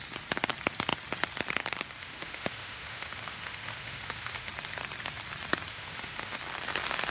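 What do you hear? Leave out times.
Rain falling.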